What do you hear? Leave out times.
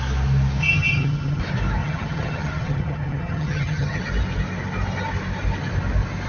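Car interior noise on the move: a steady low rumble of engine and tyres heard from inside the cabin.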